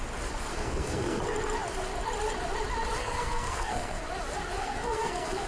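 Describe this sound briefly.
Beach-casting fishing reel being wound in.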